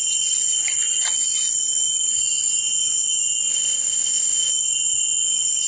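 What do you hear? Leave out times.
Chorus of tropical insects: a steady high-pitched drone.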